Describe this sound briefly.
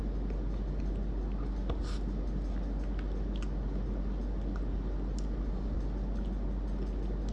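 Steady low hum and hiss of room background noise, with faint scattered mouth clicks from chewing ice cream.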